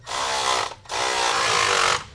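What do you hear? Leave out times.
Hand ratchet clicking in several short bursts with quiet gaps between them, driving the bolts of a new thermostat housing on a Detroit DD13 engine.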